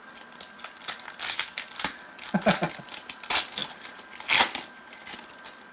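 A foil trading-card pack being handled and torn open: a run of short crinkling and tearing rustles, starting about a second in, loudest around the middle and again near the end.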